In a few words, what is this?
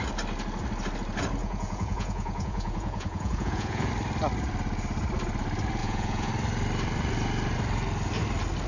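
excavator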